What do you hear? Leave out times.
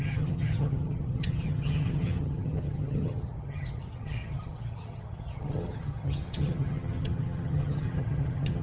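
Anna's hummingbird hovering.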